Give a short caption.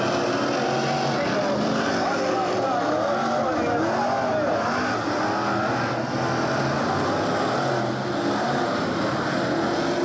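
A field of B-Mod dirt-track race cars racing, their V8 engines loud and continuous, the engine notes rising and falling as the cars run through the turns.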